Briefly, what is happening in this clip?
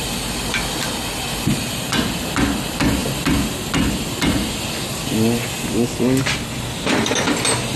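Metal hand tools clicking and knocking on the brake caliper bolts as they are loosened.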